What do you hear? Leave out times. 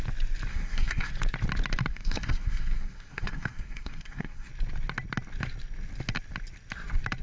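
A mountain bike clattering and rattling down a rough dirt-and-rock trail, with many sharp irregular knocks from the wheels and frame over a steady low rumble of wind on the microphone.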